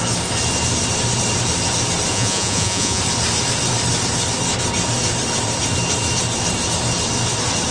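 A cloth rag wet with leather dye being rubbed steadily over a flame maple board, giving an even scrubbing hiss.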